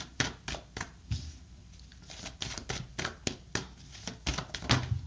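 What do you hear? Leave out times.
Oracle cards being shuffled and handled by hand: a run of quick, irregular card snaps and flicks.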